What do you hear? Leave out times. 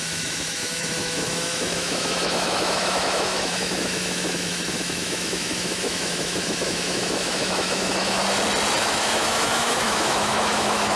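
Sport motorcycle engine running at steady road speed, heard from on board the bike, its note sagging and picking up again gently a few times as the throttle eases and opens through the bends. Wind rush swells over it at times.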